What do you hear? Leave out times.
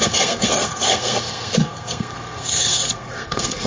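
Metal engine parts being handled and fitted: irregular clicks, knocks and rubbing as a crankshaft is set into the cylinder block of a Briggs & Stratton 2 hp engine.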